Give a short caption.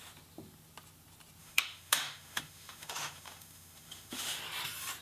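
Plastic clips of an HP Pavilion 17 laptop's palm rest snapping loose as it is pried off the bottom case with a flat tool: irregular sharp clicks and snaps, with a few short scrapes.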